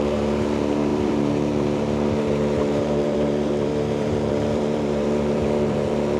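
A small river motorboat's engine running steadily at speed: a constant, even drone over a steady hiss, heard from on board.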